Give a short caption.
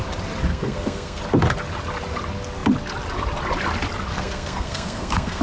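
Canoe paddles dipping and pulling through the water, with water sloshing along the hull and wind on the microphone. A few sharp knocks stand out.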